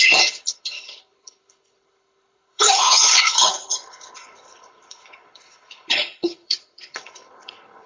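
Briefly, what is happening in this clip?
Fire extinguisher being discharged in several short bursts of hiss, with clinks and knocks in between, heard through a doorbell camera's microphone.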